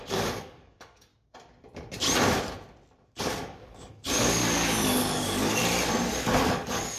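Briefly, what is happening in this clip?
Milwaukee cordless drill boring into the cylinder of a circular storage-unit lock, the bit grinding through metal with a thin high whine. It runs in three bursts.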